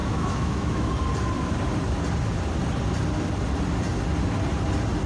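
MTR South Island Line S-Train approaching unseen through the tunnel, a steady low rumble heard from behind the platform screen doors, with a faint tone that falls slightly in the first second and a half.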